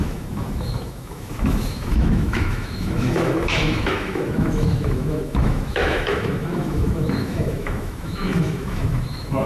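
Backsword sparring on a wooden hall floor: shuffling footsteps and a heavy stamp about two and a half seconds in, with two sharp clashes of the swords about three and a half and six seconds in, the second the loudest. Short shoe squeaks on the floor recur throughout.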